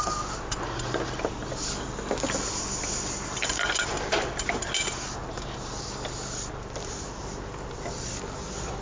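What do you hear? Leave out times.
Irregular knocks and clinks, a dozen or so spread out and sharp, from a steeplejack's ladders and iron dogs being handled at a brick chimney.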